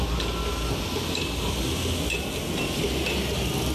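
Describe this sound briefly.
Loud, distorted street din of a night procession: a deep, uneven bass rumble from sound systems and motorcycles, with crackle and scattered short clicks over it.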